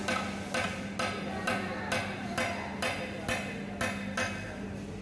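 Hammer blows on a truck wheel during a tyre change, struck in a steady rhythm of about two a second, each with a short metallic ring, about eleven in all before stopping near the end.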